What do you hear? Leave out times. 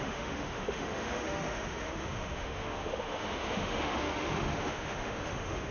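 Sea waves washing in on the shore.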